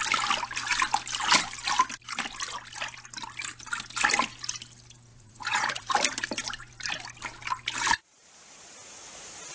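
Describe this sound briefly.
A steady rush of flowing water.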